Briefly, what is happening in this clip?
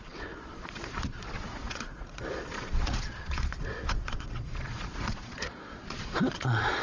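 Ice tools being swung into steep water ice: irregular sharp strikes of the picks biting in, along with kicks and the clink of metal climbing gear such as carabiners on a quickdraw.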